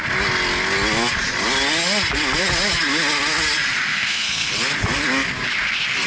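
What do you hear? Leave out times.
KTM 65SX two-stroke dirt bike engine revving.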